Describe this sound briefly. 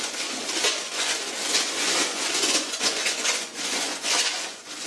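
Inflated latex 260 modelling balloons squeaking and rubbing against each other as they are twisted, wrapped and locked together by hand.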